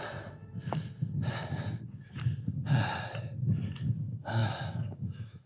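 A person breathing hard and fast, about two heavy puffs of breath a second: out of breath from the steep climb to a mountain summit.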